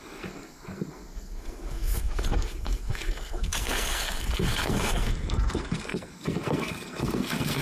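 Water sloshing and splashing around a fishing kayak, with a low wind rumble on the microphone and many short knocks and clicks of handling. It grows louder about a second in.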